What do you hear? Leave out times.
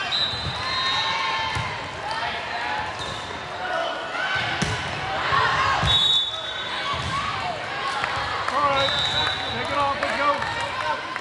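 Indoor volleyball play in a large, echoing gym.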